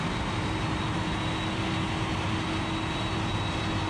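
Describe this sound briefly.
Steady jet whine and rumble from a Boeing 747-400 being pushed back, with a constant high-pitched tone over a lower hum, unchanging throughout.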